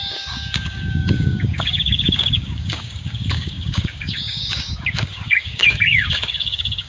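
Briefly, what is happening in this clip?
Hand hoe chopping into dry soil in repeated sharp strikes.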